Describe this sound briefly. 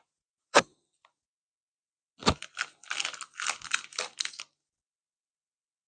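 Kitchen handling sounds while piping almond biscuit dough from a plastic piping bag onto a tray lined with baking paper: a few scattered light taps and clicks.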